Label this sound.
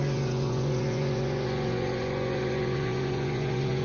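truck engine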